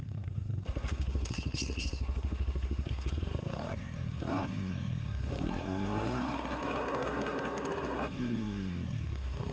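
Small motorcycle engine revved while standing. It drops back and runs unevenly for a couple of seconds, is blipped twice, then is revved up and held steady at high revs for about two seconds before falling back, with another blip near the end.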